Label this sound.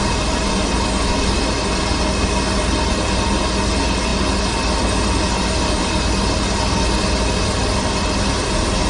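machine hum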